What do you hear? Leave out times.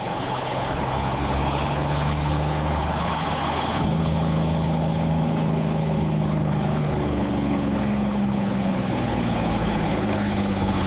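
Heavy diesel trucks running past one after another, among them a cab-over Kenworth tipper truck and trailer and a MAN truck and trailer, their engine notes stepping up and down as they change gear. The sound shifts abruptly a few times from one truck to the next.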